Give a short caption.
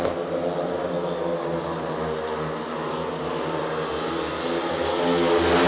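A pack of four speedway motorcycles racing, their 500 cc single-cylinder methanol engines making a steady many-toned drone.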